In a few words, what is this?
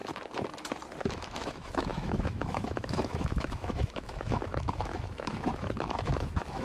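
horse hooves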